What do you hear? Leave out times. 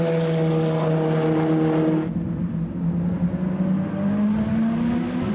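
Racing engines at speed on a circuit, among them the Vanwall Vandervell hypercar's Gibson V8. The pitch climbs as the cars accelerate and drops back as they pass and lift off.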